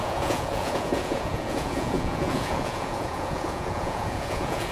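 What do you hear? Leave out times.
Humsafar Express passenger train running at speed, heard through an open coach doorway.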